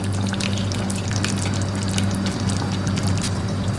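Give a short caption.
A faint, steady low hum with many soft, scattered clicks and crackles, and no clear single event standing out.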